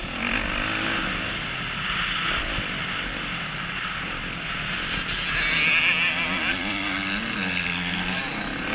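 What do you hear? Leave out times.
Motocross dirt bike engine heard close from the rider's helmet, revving up and falling back over and over as it is ridden hard round the track.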